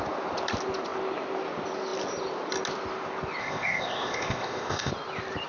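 Outdoor park ambience: a steady rushing noise with short bird chirps in the middle, a few sharp clicks and scattered soft thumps.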